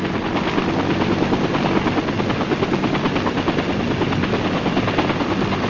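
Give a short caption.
Tandem-rotor H-21 helicopter in flight, with a fast, even rotor chop over a steady engine drone.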